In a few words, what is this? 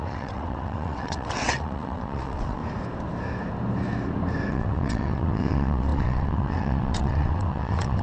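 wind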